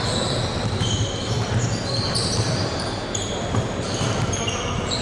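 Basketball shoes squeaking on the hardwood court: many short, high squeaks in quick, irregular succession over the steady hum of the gym.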